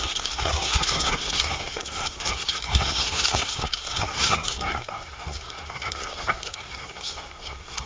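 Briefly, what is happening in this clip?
Downhill mountain bike clattering and rattling continuously as it rides over a rough dirt trail, with a steady low rumble underneath.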